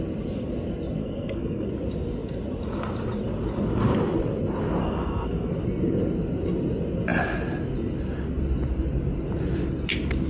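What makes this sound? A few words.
background noise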